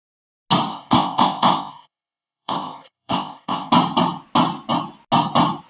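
Stylus knocking on a touchscreen board while handwriting: a dozen or so short, sharp knocks at an irregular pace, each dying away quickly, coming thicker in the second half.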